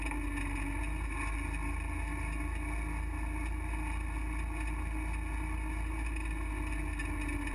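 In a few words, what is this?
motorized bike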